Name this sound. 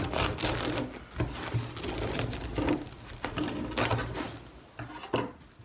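bread knife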